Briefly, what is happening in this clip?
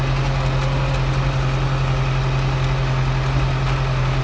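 Tractor engine running at a steady speed while the tractor with its front loader is driven along, heard from the driver's seat as a loud, constant low hum.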